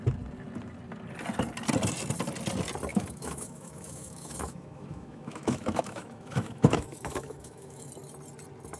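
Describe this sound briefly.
Clattering, knocking and metallic rattling of gear being handled on a fishing boat while a caught crappie is dealt with and the live well hatch is worked.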